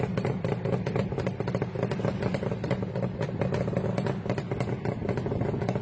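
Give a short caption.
Suzuki GT750's two-stroke three-cylinder engine idling through chrome silencers.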